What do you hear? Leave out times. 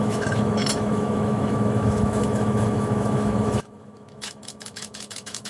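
Cordless impact wrench running in several short bursts of rapid hammering, driving in the bolts that fasten a new power steering pump to its bracket.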